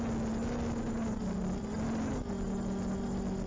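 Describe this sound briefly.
FPV quadcopter's motors and propellers, heard through its onboard camera, buzzing loudly with a hum that steps up and down in pitch as the throttle changes.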